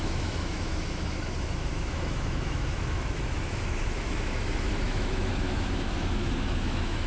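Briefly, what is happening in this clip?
Road traffic on a wet road: heavy trucks and a van passing.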